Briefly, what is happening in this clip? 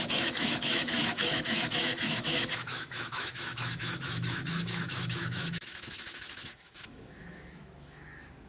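A flat hand file rasping in quick strokes across a cast brass collar held in a vise. After a short pause, a strip of sandpaper is pulled fast and evenly back and forth around a steel blade, polishing it.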